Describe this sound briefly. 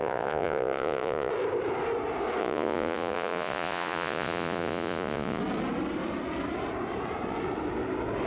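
F-16AM Fighting Falcon's Pratt & Whitney F100 turbofan in afterburner during a display, a loud, rough jet noise.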